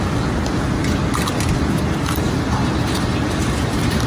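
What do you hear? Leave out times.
A steady low rumble of kitchen background noise, with a few short crisp snaps and clicks as green peppers are cored by hand with a small paring knife.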